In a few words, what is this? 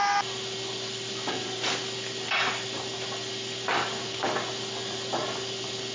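metal parts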